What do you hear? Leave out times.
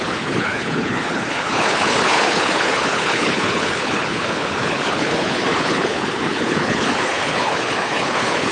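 Small ocean waves breaking and washing up on a sandy beach at the water's edge, a steady rushing surf. Wind buffets the microphone throughout.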